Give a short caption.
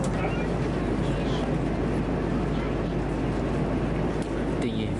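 Steady drone of a jet airliner's cabin in flight, engine and airflow noise, with faint voices mixed in.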